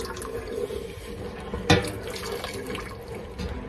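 Turkey broth pouring from a speckled enamel roasting pan into a stainless steel stockpot, with one sharp knock about two seconds in.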